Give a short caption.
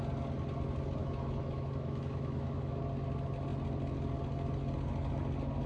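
Helicopter engine and rotors heard from inside the cabin in flight: a steady drone with a strong low hum and a fast, even flutter underneath.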